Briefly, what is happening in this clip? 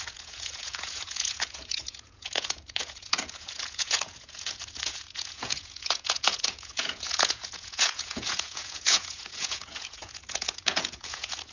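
Scattered light metal clicks and knocks as a moped engine crankcase is handled.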